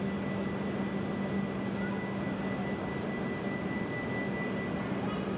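Steady electrical hum and equipment noise of a Shinkansen train standing at the platform, with a thin steady high tone that stops about five seconds in.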